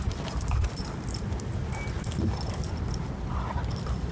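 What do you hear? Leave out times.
Dogs playing in snow: scattered light clicks and jingles, with a few louder short knocks.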